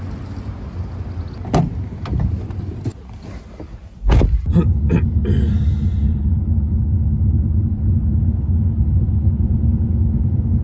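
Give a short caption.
A car driving, heard from inside the cabin as a steady low road and engine rumble. It is preceded by a few sharp knocks.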